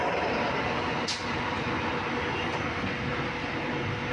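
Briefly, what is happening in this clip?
CNC turning lathe running, its chuck spinning at speed under coolant spray with a drill in the turret at the workpiece: a steady machine noise with a constant whine, broken by a few sharp ticks.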